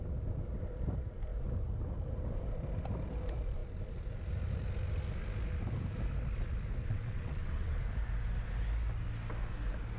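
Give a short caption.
Wind buffeting the microphone of an action camera on a moving bicycle: a loud, steady low rumble with tyre noise on asphalt and a few faint clicks.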